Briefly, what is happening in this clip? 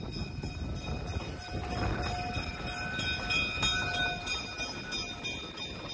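Chicago Burlington & Quincy 9911A, a 1940 EMC E5A diesel-electric locomotive with two 12-567 engines, passing close by with the stainless-steel Zephyr train: deep engine and wheel rumble with rhythmic clicking of wheels over the rails and a steady high whine. The sound eases a little after the locomotive has gone by and the cars roll past.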